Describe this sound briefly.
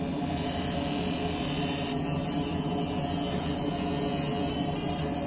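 Fiber laser engraver marking a steel handcuff: a steady buzz with several held tones as the scanning mirrors sweep the beam over the same shape pass after pass.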